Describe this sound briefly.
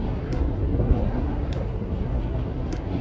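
Steady low rumble of city street noise, even in level throughout, with a few faint ticks.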